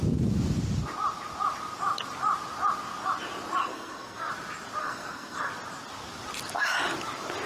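A crow cawing over and over in a quick series, about two to three caws a second. A brief, louder sound comes near the end.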